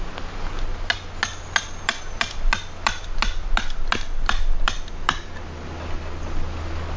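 A metal-headed peg hammer driving a steel hook tent peg into dirt: about a dozen sharp metal-on-metal strikes, roughly three a second, which then stop.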